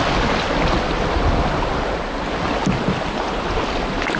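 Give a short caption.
Rushing water of a shallow river riffle churning around a canoe, with wind buffeting the microphone.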